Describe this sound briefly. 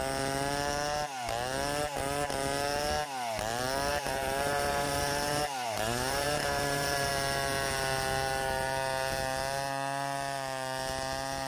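Stihl 070 two-stroke chainsaw ripping a log lengthwise into planks, freehand.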